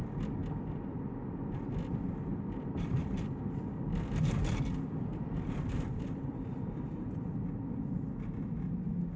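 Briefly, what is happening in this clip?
Kia car's engine and road noise heard from inside the cabin while driving: a steady low rumble. A few short knocks or clicks come through, the loudest late on.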